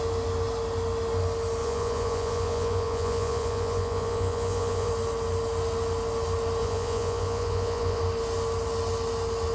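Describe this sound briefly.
Laser cutter running as it cuts a wooden map sheet: a steady rushing of the machine's fans and air with a constant hum.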